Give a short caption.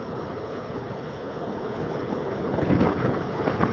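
Wind rushing over the microphone and the rumble of wheels rolling fast on asphalt during a downhill longboard run.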